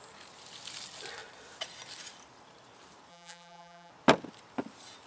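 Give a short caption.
Garden hand fork scratching and digging through dry, crumbly soil to turn out small potatoes, with a few sharp knocks.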